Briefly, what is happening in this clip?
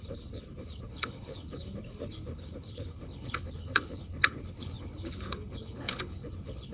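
Chickens clucking, over a steady low rumble.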